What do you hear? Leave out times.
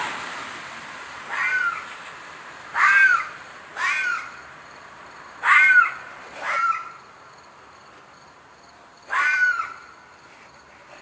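An animal's screeching cries in the dark.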